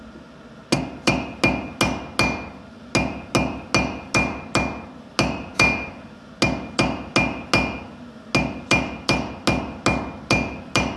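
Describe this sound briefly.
A power hammer pounds a red-hot steel bar in rapid, steady blows.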